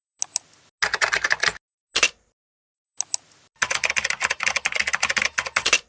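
Typing on a computer keyboard in short bursts of fast keystrokes, with a few single clicks between them and a longer run of typing from about four seconds in to near the end.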